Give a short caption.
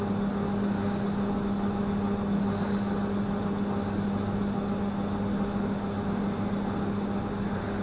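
Steady drone inside a moving bus: engine and road noise under an even low hum.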